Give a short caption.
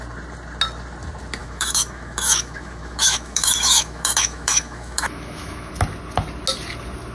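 A wooden spoon stirs and scrapes mashed potato in a glass bowl, with scattered clicks.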